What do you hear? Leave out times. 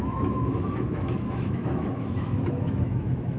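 Street traffic: a steady low engine rumble.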